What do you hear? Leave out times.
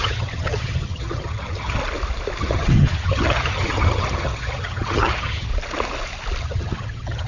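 Small sea waves washing and splashing.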